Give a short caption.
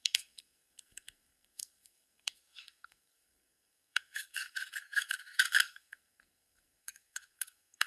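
Makeup containers handled over clear slime in a glass dish.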